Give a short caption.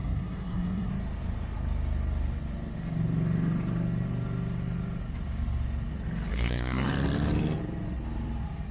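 Ducati Monster 797+ air-cooled L-twin engine running under way.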